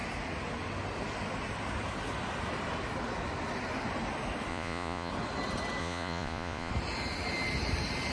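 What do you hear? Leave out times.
Steady rumbling vehicle noise of a city street.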